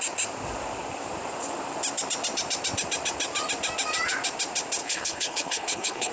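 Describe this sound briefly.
Unfeathered parrot chicks giving food-begging calls.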